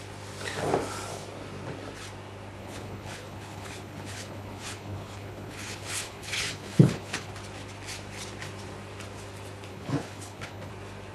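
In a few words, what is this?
paintbrush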